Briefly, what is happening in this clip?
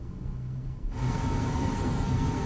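A low drone.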